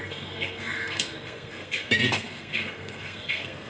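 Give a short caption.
Steel spoon stirring and scraping thick gram-flour batter against a stainless steel bowl.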